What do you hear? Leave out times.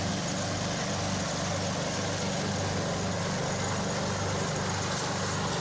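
Craftsman riding lawn mower's engine running steadily with its cutting deck chopping up dry fallen leaves, a constant drone with an even low throb.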